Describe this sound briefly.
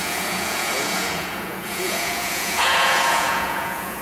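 Planetary concrete mixer running.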